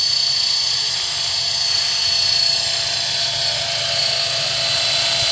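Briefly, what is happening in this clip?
A KDS 450 electric radio-controlled helicopter in flight: a steady high whine of motor and rotors.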